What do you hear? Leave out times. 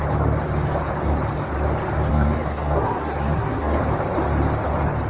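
Water rushing and splashing along the hull of an electric boat under way, with a steady low rumble underneath and no engine noise.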